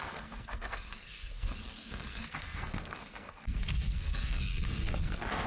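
Wind buffeting the action camera's microphone, mixed with rustling and scattered clicks. The low buffeting grows much heavier about three and a half seconds in.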